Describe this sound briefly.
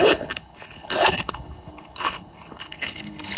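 Plastic cases and packaging being handled over a bowl of slime.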